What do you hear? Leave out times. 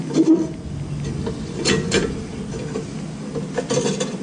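Nichrome wire and the metal ice-cutter grid of an undercounter icemaker being handled while it is restrung: scattered light clicks, taps and rustles.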